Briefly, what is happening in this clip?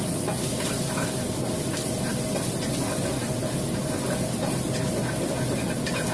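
Chopped garlic and shallots sizzling in hot oil in a nonstick wok, stirred with a spatula that scrapes and taps against the pan.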